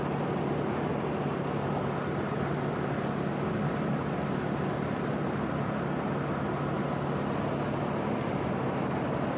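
Steady rushing noise of road traffic and wind under a busy highway bridge, cutting off abruptly near the end.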